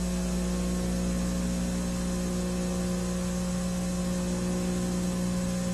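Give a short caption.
Steady electrical mains hum with its harmonics, a low buzz that holds at one pitch and level throughout.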